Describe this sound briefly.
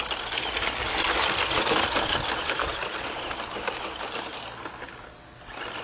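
Tamiya TT-01 electric RC car driving hard on loose gravel: motor and gear whine with the tyres spinning and crunching stones.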